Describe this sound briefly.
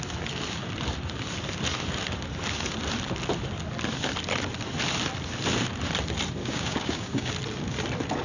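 Rain pattering on a glass-and-metal airport jet bridge: a steady, irregular crackle of drops.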